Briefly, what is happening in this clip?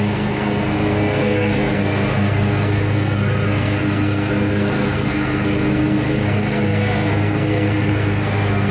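Commercial Bobcat zero-turn mower's engine running steadily at an even pitch with only small wavers.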